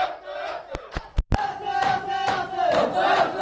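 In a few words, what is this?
chanting crowd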